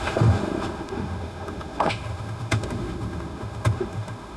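A few separate clicks on a laptop keyboard, the sharpest about two seconds in.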